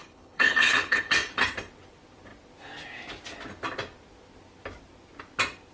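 Steel tools clanking and clattering on a snowmobile drive clutch as the spider-removal tool and its long bar are worked on it, with a burst of loud ringing metal clatter about half a second in and a few sharp clicks near the end.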